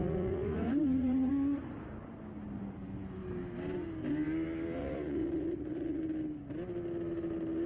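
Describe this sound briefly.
Quad's engine being ridden hard on sand, revving up and dropping back again and again as the throttle is opened and closed.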